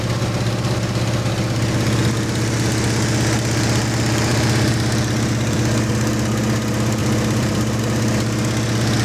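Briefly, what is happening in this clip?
Antonov An-2 biplane's nine-cylinder radial engine and propeller running steadily in flight, heard from inside the cockpit as a constant low drone.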